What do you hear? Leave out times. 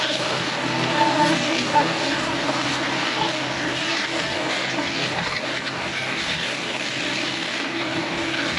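John Deere 1025R compact tractor's three-cylinder diesel running steadily under load, driving an offset flail mower that thrashes through blackberry vines and brush.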